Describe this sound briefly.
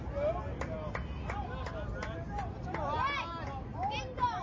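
Children's voices calling and chattering close by.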